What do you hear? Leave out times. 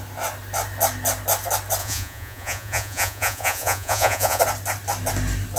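Black marker pen scratching across sketchbook paper in runs of quick back-and-forth strokes as it colours in, faint.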